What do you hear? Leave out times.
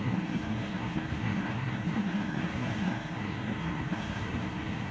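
Freight train cars rolling steadily across a road crossing.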